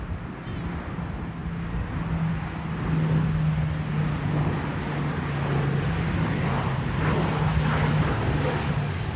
Soundscapes > Nature
2 C-17s fly by at beach
Recorded mid-Cape Cod, Bay Side Spring '25 on iPhone 16
fly-by, military, cargo, propeller, planes, c-17, plane, airplane, aircraft, aviation